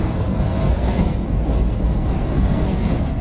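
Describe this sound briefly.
Car cabin noise while driving on a wet road in hurricane wind and rain: a steady low rumble of tyres and engine, with wind and rain against the car.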